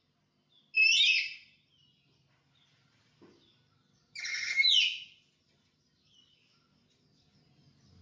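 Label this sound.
parrot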